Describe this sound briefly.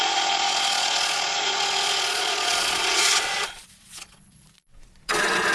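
Benchtop drill press running and boring into laminated plywood discs: a steady motor hum under the rasping of the bit cutting wood.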